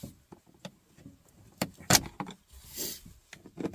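A handful of separate plastic clicks and knocks as wiring plugs at the A-pillar of a 2008 Dodge Ram 2500 cab are worked loose by hand. The loudest knock comes about two seconds in, with a brief rustle a little later.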